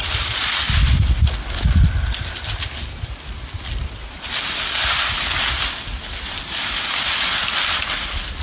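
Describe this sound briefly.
Dry leaves and soil rustling and scraping in irregular bursts as a hand digs in a small hole in forest leaf litter.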